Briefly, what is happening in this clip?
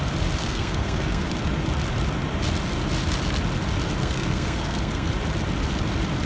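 Heavy rain falling on a car's roof and windshield, mixed with the tyres on the wet road and the car's running, heard steadily from inside the cabin.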